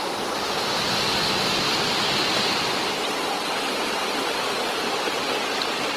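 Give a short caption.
Waterfall and stream rushing steadily.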